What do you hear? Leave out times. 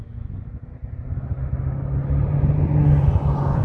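Cars passing on a road.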